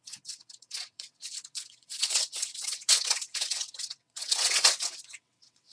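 Foil wrapper of a trading card pack crinkling and tearing as it is opened by hand, in a run of crackly bursts that grows thickest and loudest through the middle.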